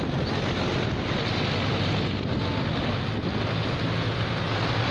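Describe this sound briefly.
Wind buffeting the microphone of a moving vehicle, over the low steady hum of tractor engines running on the road.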